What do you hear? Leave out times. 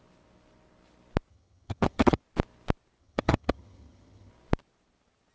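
A series of irregular sharp clicks and taps, some in quick clusters.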